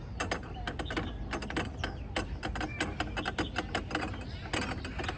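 The bars of a playground activity panel being rattled by a toddler's hands: a rapid, irregular clatter of clicks and clacks.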